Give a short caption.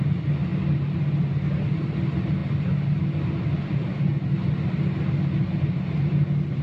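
Jet airliner cabin noise while taxiing: a steady loud drone with a low hum from the engines and air system, holding one pitch throughout with no spool-up.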